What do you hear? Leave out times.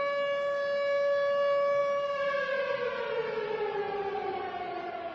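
Air-raid warning siren wailing.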